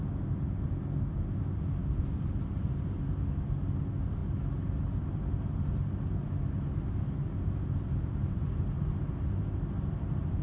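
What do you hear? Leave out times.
Jaguar XJS cruising at steady highway speed, heard from inside the cabin: a constant low engine drone over road noise, with no change in pitch.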